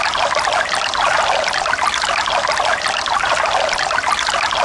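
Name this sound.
pouring water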